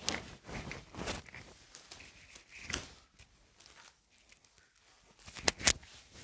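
Fabric rustling as a light pink chinon dupatta is unfolded and shaken out by hand: a series of soft rustles, then two sharper flaps of the cloth near the end.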